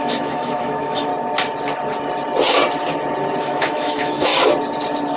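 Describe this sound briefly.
Wet mop worked over a tiled floor.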